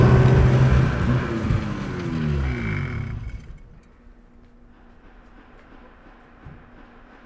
Soundscapes > Indoors
Hockey players at Pakuashipi arena
Recorded in Pakuahsipi, QC, Canada Winter 2020. With stereo recorder Sony PCM D50 <3.
ice, quebec, sport